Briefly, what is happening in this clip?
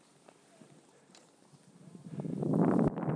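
Skis running fast through deep powder snow with wind rushing over the camera microphone.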